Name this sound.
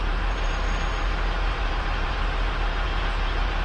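dump truck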